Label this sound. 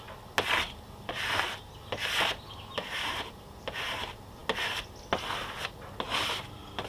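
squeegee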